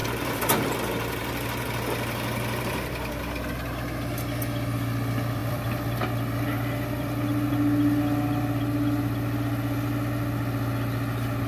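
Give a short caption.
Diesel engines of two farm tractors and a hydraulic excavator running steadily at idle, with an even low drone and a few faint ticks.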